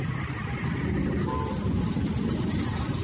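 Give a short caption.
Road traffic, engines running in a steady low rumble.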